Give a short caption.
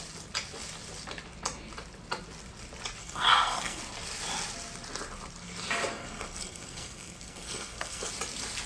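Close-miked eating of a rolled flatbread with a scallion: chewing and mouth smacks, many small wet clicks and crackles over a steady hiss.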